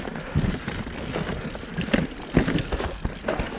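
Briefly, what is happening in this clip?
Mountain bike riding over a rocky woodland trail: tyres rolling over rock and leaf litter, with constant rattling and knocks from the bike as it hits stones, and wind on the microphone.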